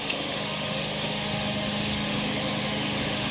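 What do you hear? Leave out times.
An engine running steadily with a low hum over an even hiss.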